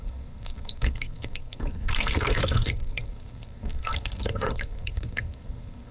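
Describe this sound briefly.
Bare hands swishing and scooping water in a plastic basin, in short irregular splashes and drips.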